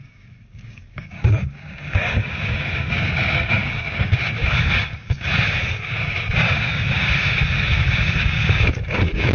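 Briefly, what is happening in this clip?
Snow shovel scooping and pushing deep snow, heard through a camera mounted on the shovel itself: a constant low rumble of handling noise and wind on the microphone.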